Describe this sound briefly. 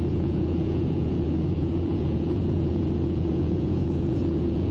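Jet airliner cabin noise from a window seat: a loud, steady rumble of engines and rushing air with a steady hum and a faint high whine.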